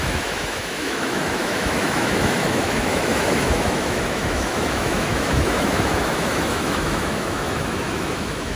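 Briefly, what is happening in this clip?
Flooded creek running high and fast, its muddy water rushing and churning in a steady, dense noise.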